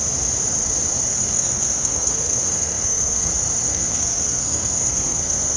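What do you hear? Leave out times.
A steady, high-pitched chorus of crickets trilling without a break.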